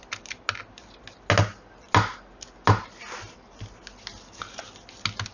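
Small clicks and taps of a precision screwdriver working the tiny screws that hold a laptop's heatsink, with three louder sharp clicks about two-thirds of a second apart in the middle.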